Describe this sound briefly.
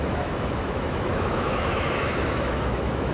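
Deep, audible breathing during a yoga pose.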